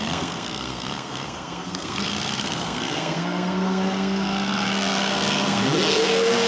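Four-cylinder demolition derby car engines running hard and revving in the arena. One engine holds a steady drone, then revs up sharply about five and a half seconds in.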